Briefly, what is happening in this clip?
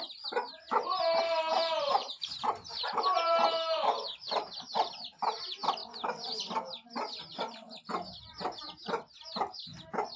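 Kadaknath chicks peeping continuously in rapid, high calls, with the hen clucking.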